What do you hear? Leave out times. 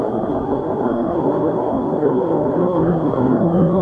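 Distant F-35B Lightning II jet on the runway.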